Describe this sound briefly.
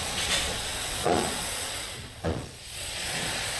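Construction work noise.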